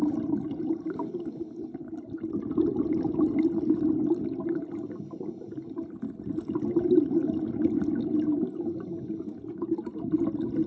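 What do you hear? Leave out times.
Underwater noise of a scuba diver breathing through a regulator.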